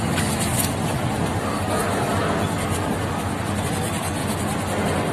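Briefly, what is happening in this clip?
Light blue coloured pencil shading on paper: quick back-and-forth strokes making a faint, steady scratchy rub.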